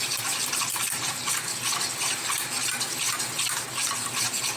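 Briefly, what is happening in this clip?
Metal wire whisk beating gram-flour batter in a stainless steel bowl, the wires scraping and ticking rapidly and irregularly against the bowl as the batter is mixed smooth.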